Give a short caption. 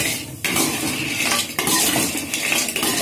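A spoon scraping and stirring cinnamon sticks around a pan as they roast in a little ghee, in strokes with short breaks.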